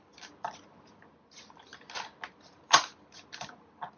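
Cards being drawn from a deck and laid onto a board: a run of irregular light clicks and taps, with one sharper snap about three seconds in.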